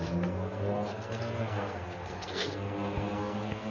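A motor vehicle's engine running nearby, a steady hum whose pitch drifts slightly up and down, with a few light handling knocks on the phone.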